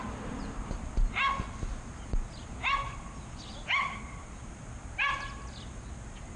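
A dog giving about six short, high-pitched yelps, roughly one a second, each dropping in pitch at its start: an excited dog fixed on another puppy.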